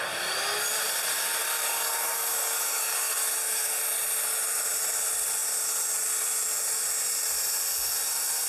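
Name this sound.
circular saw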